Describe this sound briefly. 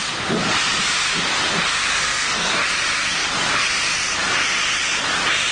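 Steam locomotive working, with a loud hiss of steam and regular chuffs.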